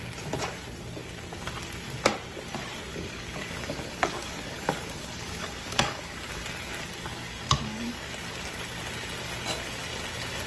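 Chopped vegetables sizzling in a large skillet after a splash of water, while a spatula stirs them, knocking and scraping against the pan about every second or two.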